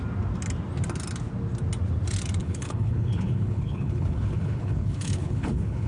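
Gloved hands brushing and wiping over the face of a new brake rotor: a few short, soft scuffs over a low steady outdoor rumble.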